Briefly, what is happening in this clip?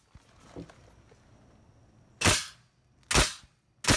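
Metabo HPT framing nailer driving nails into a wooden knee brace.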